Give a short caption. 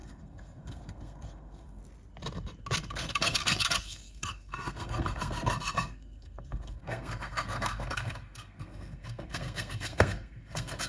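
Scratching and rubbing on a diecast metal model bus body as softened paint is brushed and scraped off with a thin metal tool, in quick repeated strokes.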